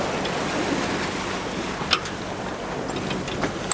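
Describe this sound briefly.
Wind and water rushing past a sailboat under way, with wind buffeting the microphone.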